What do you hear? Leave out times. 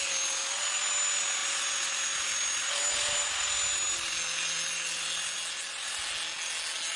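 Electric angle grinder with a cut-off disc cutting through the edge of a cured epoxy-and-cloth composite dash, a steady high whine over gritty cutting noise. It is let off and spun back up a few times.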